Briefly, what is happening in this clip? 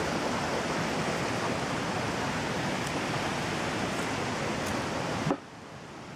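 Cetina River water rushing and cascading over rocks in a steady roar of white water.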